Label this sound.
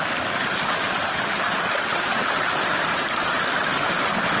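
stream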